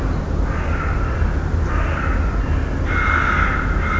Seraing, Belgique - The coke plant
In the very old power plant of the Seraing coke plant, recorder left alone at the window, with crows discussing and far noises of the Shanks factory (located west). This power plant is collapsed and abandoned since a very long time. Crows like this kind of quiet place.